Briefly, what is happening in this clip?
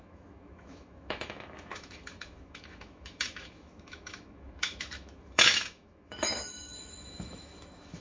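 Metal tools and parts knocking and clinking as they are handled and set down during hand repair work on a scooter hub motor.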